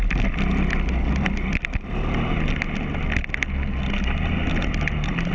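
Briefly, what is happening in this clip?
Pit bike's single-cylinder four-stroke engine revving up and down as the bike is ridden hard around a dirt track.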